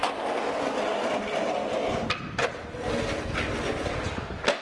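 Skateboard wheels rolling on concrete, with several sharp clacks of the board striking the ground or ledge, the loudest near the end.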